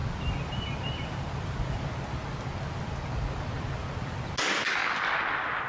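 A single shot from a Glenfield Model 60 .22 Long Rifle semi-automatic rifle firing Federal Black Pack ammunition: a sharp crack about four seconds in that echoes away over a second or so.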